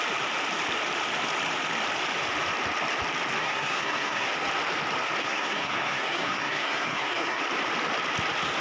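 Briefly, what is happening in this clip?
Shallow rocky stream running steadily over a small cascade of stones close by, an even splashing and gurgling of water.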